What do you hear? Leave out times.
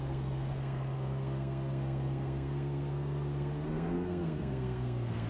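Small boat's engine running at low cruising speed.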